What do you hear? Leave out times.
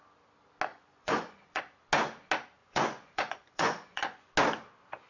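Hammer tapping a homemade roll pin starter punch to drive a roll pin into an AR-308 gas block.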